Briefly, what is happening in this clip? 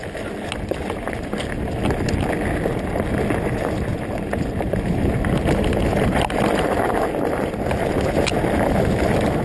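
Mountain bike riding down a dirt singletrack: wind rushing over the camera microphone and tyres rolling, with sharp clicks and rattles from the bike over bumps.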